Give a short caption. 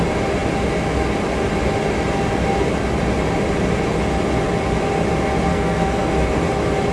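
Opel Corsa OPC's four-cylinder engine with a full exhaust pulling hard at speed, heard from inside the cabin over wind and tyre noise.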